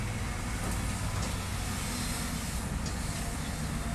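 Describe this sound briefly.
Caterpillar hydraulic excavator's diesel engine running steadily under load as it digs and loads soil into a steel dump-truck bed.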